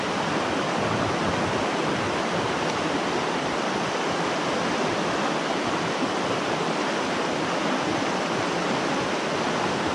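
Creek water rushing steadily over a rocky ledge into a pool, a constant even hiss.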